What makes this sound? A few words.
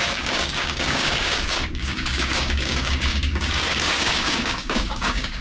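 packaging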